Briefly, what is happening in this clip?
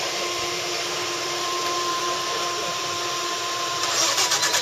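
Series Land Rover engine labouring up a steep rock climb, with a steady whine throughout.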